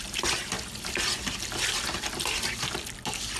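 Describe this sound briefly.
Wooden spoon stirring cooked ground beef with sour cream and shredded cheese in a black pot.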